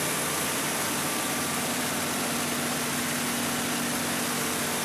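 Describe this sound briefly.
Cummins VTA28-G5 V12 diesel engine of a 600 kW generator set running steadily, a loud even drone.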